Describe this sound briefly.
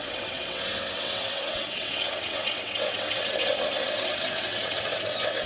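Small electric motor of a 00-scale model tram (Blackpool crossbench car 127, Alan Kirkman drive) whirring, its wheels running and clicking over the rails.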